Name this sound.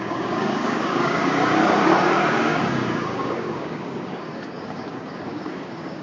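vehicle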